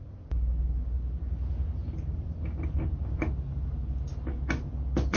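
Light metal clicks and taps as the large drive gear of a vintage Black & Decker reciprocating saw is handled and seated in its gear housing, a few at first and the loudest near the end, over a steady low hum.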